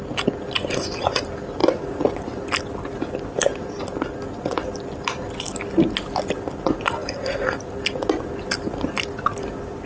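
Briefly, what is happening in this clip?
Close-miked eating: biting and chewing chicken tikka pulled off the drumstick bone, with many sharp mouth clicks at irregular intervals over a faint steady hum.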